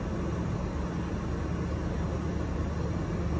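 Steady low hum of an MRT feeder bus standing at its stop with the engine running, heard from inside the passenger cabin.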